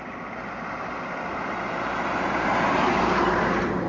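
A small box truck approaching along the highway and passing close by. Its engine and tyre noise grows steadily louder to a peak about three seconds in.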